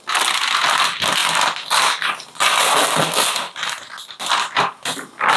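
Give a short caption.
Thin plastic bag crinkling and rustling in irregular bursts as a large whole catfish is handled in it.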